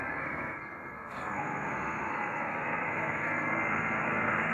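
Vehicle engine drone with a steady low hum, dipping briefly about a second in and then slowly growing louder.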